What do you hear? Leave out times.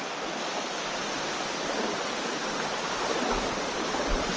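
River water rushing, a steady noise.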